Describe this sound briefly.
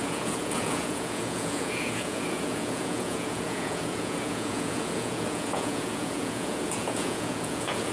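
Puzzle pieces knocking and clicking against an inset puzzle board as they are handled and pressed into place: scattered light taps, some in quick clusters, over a steady background hum.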